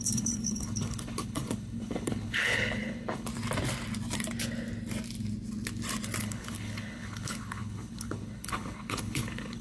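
Plastic and paper packaging being opened by hand: crinkling and tearing, with scattered light clicks and a longer rustle about two and a half seconds in.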